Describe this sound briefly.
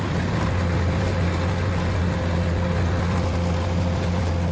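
DC105 rice combine harvester's diesel engine running steadily at a constant speed, with a steady drone under the machinery's noise.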